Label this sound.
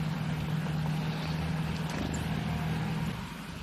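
engine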